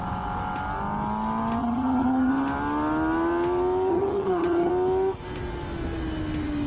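Racing motorcycle engine heard onboard, accelerating hard with its pitch climbing. About four and a half seconds in there is a quick upshift, then it keeps pulling. The throttle shuts abruptly a little later, and the note falls away as the bike slows for the next corner.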